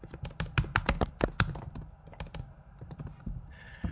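Computer keyboard typing: a quick run of keystrokes over the first second and a half, then a few scattered clicks.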